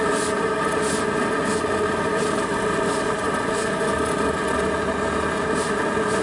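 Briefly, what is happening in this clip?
A machine running with a steady, unchanging drone.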